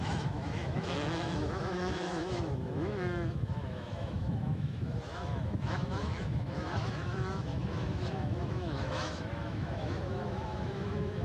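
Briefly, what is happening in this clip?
A pack of 125cc two-stroke motocross bikes racing, many engines revving together with pitches rising and falling.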